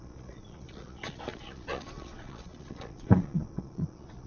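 A dog vocalising in short sounds: a few brief whines early on, then a louder burst of several short yelps or barks about three seconds in.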